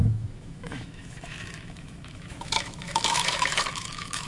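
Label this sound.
pouring water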